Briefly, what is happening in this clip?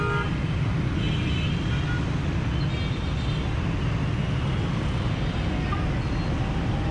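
Motorcycle engine and road noise heard from the back of a moving bike in dense city traffic, with short horn toots from surrounding vehicles at several points.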